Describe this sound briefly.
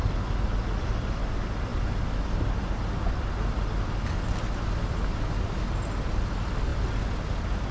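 A car's steady engine and road noise while driving, a constant low rumble.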